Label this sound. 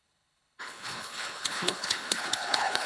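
audience applause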